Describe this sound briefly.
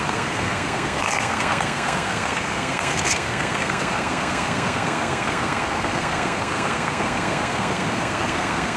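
Steady rushing of river water, with a few short clicks here and there.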